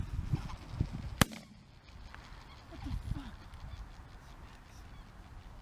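Greater white-fronted geese (specklebellies) calling overhead, with a single shotgun shot about one and a half seconds in.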